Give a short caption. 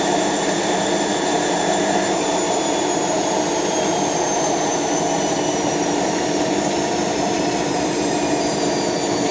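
Pro Action A105QW washing machine in its final 1000 rpm spin, its drum motor giving a steady mechanical hum.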